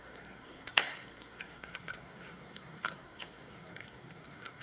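Light metal clicks and taps from hands working a tapered alignment pin and clamp on a mill fixture holding a steel head gasket. One sharper click about a second in, then scattered smaller ticks, over a faint steady low hum.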